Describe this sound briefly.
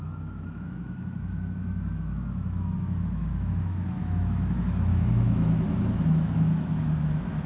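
Survival Flight ambulance siren passing and moving away: a falling wail.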